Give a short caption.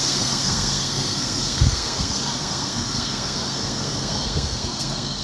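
Steady chorus of insects chirring in a high-pitched band, with a few short clicks scattered through it.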